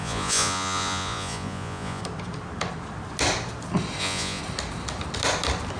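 Small screwdriver working the terminal screws of an angle grinder's replacement switch: a handful of separate sharp clicks and ticks of metal and plastic, the loudest about three and a half seconds in.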